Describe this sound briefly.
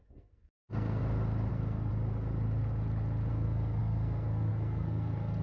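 A boat's motor running steadily under way, a constant low hum over a broad hiss.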